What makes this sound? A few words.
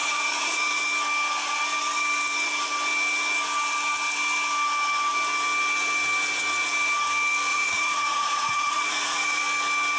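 hair dryer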